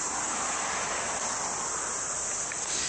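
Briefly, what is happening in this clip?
A car passing on the street.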